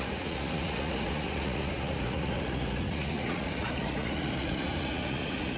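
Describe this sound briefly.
Jet aircraft engines running with a loud, steady rumble and hiss.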